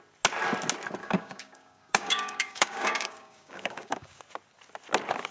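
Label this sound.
hammer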